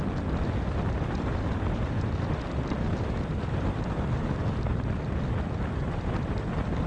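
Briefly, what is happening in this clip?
Steady road noise from a car at highway speed: a constant low tyre rumble with wind noise over it.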